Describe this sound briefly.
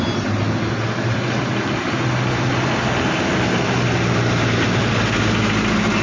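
A bus's diesel engine running steadily, its low note growing gradually louder.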